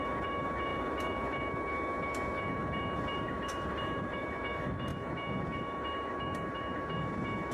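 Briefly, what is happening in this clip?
Idling GE diesel-electric locomotives standing close by: a steady low engine rumble with a constant whine over it.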